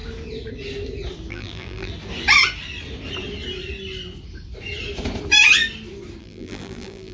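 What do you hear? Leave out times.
Caged green parrots calling: four short, sharp squawks spread out.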